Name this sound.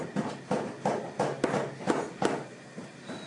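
hammer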